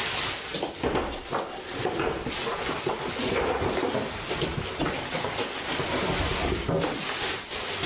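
Clear plastic packaging bag crinkling and rustling in dense, irregular crackles as a wrapped electric grill is handled and lifted out of its cardboard box, with light knocks of packaging.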